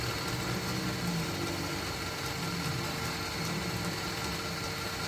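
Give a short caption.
Belt-driven wood lathe running steadily, its motor and drive giving a constant hum with a few steady whining tones while a wooden bed leg spins on it for polishing.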